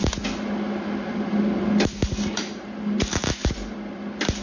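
MIG welder tack-welding sheet steel at the edge of a car hood: short crackling arc bursts, one at a time and in quick clusters about three and a half seconds in and near the end, over a steady low hum.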